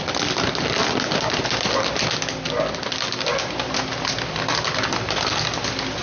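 Plastic anti-static bag crinkling and crackling in a flurry of quick clicks as a graphics card is pulled out of it by gloved hands.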